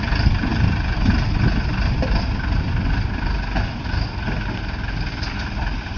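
Mahindra tractor's diesel engine working hard under heavy load as it pulls a log-laden trailer through soft ground; the load is heaviest in the first couple of seconds, then the engine eases slightly.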